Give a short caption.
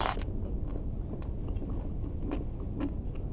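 A man chewing food by hand-to-mouth eating, with small wet clicks and smacks throughout.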